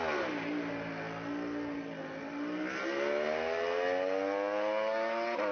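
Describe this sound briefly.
A Ducati Desmosedici MotoGP bike's V4 engine runs loudly with a stack of engine tones.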